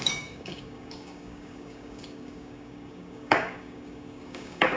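A light clink, then two sharper knocks a little over a second apart, as small kitchen utensils are handled and set down on the table, over a steady low hum.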